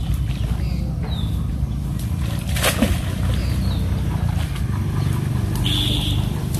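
A few short, falling bird chirps over a steady low hum. Two sudden sharp noises, about two and a half seconds in and again near the end, are the loudest sounds.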